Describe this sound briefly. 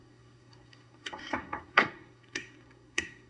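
Close-up eating sounds: chewing and mouth smacking.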